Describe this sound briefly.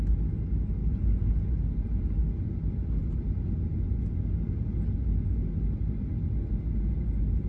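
Cabin noise of a Boeing 737-800 rolling on the ground after landing: a steady low rumble from its idling engines and wheels.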